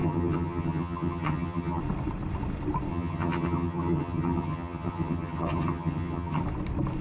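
Two pileated finches bathing in a shallow water basin, making small scattered splashes and flicks, a handful of short sharp ticks over a steady low rumble.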